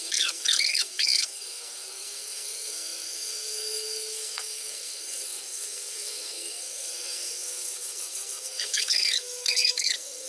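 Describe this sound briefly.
Electric angle grinder with an abrasive disc sanding a fiberglass mould surface, running with a steady high hiss.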